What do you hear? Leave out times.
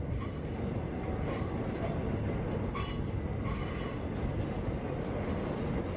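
Empty open-top steel freight wagons rolling past at close range: a loud, steady rumble of wheels on rail with rhythmic clacking over the rail joints.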